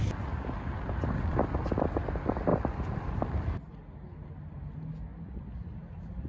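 Wind buffeting the microphone with irregular knocks and rustles. About four seconds in, the sound cuts abruptly to a quieter, steady low hum.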